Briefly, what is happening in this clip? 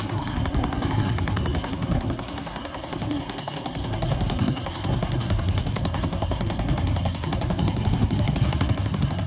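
Small concrete dumper's engine running with a steady clattering hum as the machine is driven around, the engine note rising and falling with short dips in revs several times.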